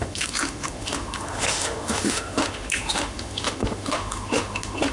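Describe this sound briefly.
Close-up chewing and crunching of mouthfuls of green papaya salad with raw shrimp: crisp, irregular crunches and wet mouth sounds throughout.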